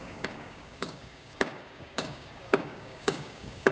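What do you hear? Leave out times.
Hammering.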